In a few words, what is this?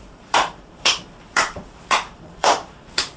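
hand clap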